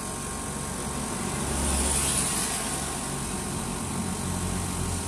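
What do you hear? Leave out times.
Steady mechanical hum of a running engine.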